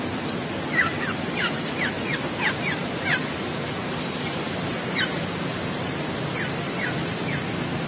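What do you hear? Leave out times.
Scattered short, high bird chirps, each falling quickly in pitch, over a faint steady hiss.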